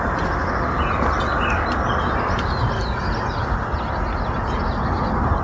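Small songbirds chirping faintly in quick, scattered notes over a steady low outdoor background hiss.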